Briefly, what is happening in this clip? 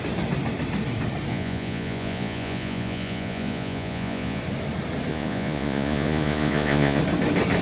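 Enclosed autorack freight cars rolling past, wheels clattering over the rail joints.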